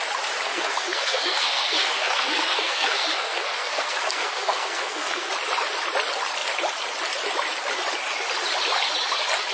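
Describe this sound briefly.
Stream flowing over rocks: a steady rush and trickle of water.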